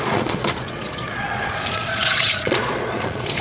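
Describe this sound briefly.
A hand scooping soaked feed wheat out of water in a plastic tote and letting it fall back, the wet grain and water trickling and splashing in about four separate handfuls.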